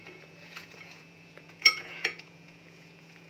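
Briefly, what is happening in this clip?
A spoon clinking against a glass mixing bowl while stirring broken biscuits into chocolate sauce. The sharp clinks come at irregular moments.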